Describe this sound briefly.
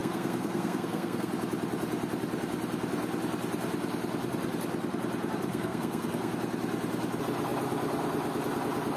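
Engine of the sawmill machinery running steadily at idle.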